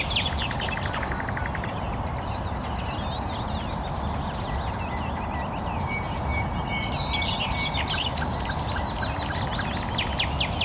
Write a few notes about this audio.
Morning, Birds, Campfire, Street Traffic